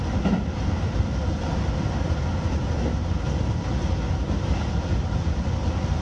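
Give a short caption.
Electric multiple-unit train running at speed, heard from inside the driver's cab: a steady rumble of wheels on rail with a faint steady hum and occasional light ticks.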